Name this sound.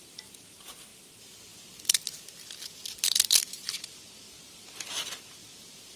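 bread tearing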